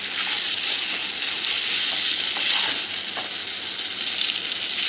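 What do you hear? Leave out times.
Noodles and vegetable strips sizzling in a hot pan as they are stir-fried and tossed: a steady frying hiss with a few light clicks.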